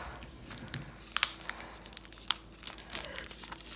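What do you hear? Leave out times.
Cloetta Kex candy-bar wrapper crinkling as it is pulled open by hand.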